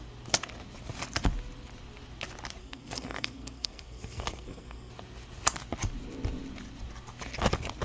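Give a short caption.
Clear plastic trading-card pack wrappers being torn open and crinkled by hand, a quiet irregular crackling with sharp little clicks throughout.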